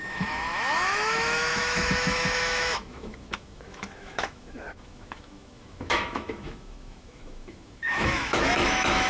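Milwaukee cordless drill/driver backing out a Phillips screw: the motor spins up with a rising whine about half a second in, runs steadily for about two seconds and stops. Light clicks and taps follow, and near the end the drill runs again among rattling knocks.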